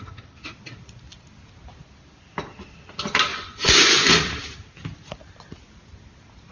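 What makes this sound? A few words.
mirror clips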